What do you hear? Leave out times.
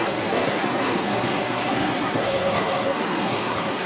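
Narrow-web flexographic label printing press running: a steady mechanical clatter from its printing units and rollers.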